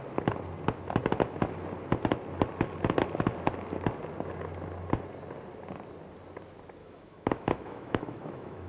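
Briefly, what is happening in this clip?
Fireworks display.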